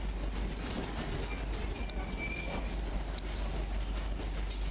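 Passenger train rolling along the track, heard from inside a coach with open windows: a steady rumble of wheels on rail. About two seconds in there is a short faint high wheel squeal, and a couple of sharp clicks.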